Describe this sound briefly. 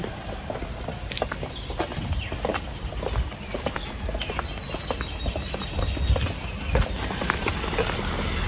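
Footsteps of several people walking on a paved sidewalk: irregular taps and scuffs over a low rumble.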